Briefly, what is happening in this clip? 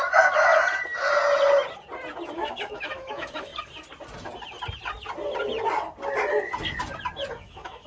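Thai game chickens clucking and young birds peeping throughout.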